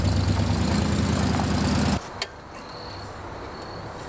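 Engine of a 1978 Chevy K30 pickup carrying a truck camper, running loud and steady as the truck pulls in on gravel, then cut off abruptly about two seconds in, leaving a quieter outdoor background with a single click.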